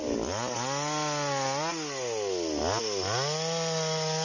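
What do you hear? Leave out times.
A two-stroke chainsaw cuts through longan wood.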